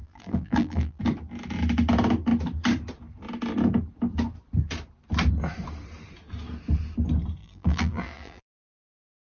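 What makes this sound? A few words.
wood glue bottle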